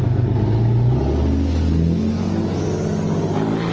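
Lifted Cummins turbo-diesel pickup towing a camper trailer drives past under load, the engine note shifting in pitch several times as it accelerates.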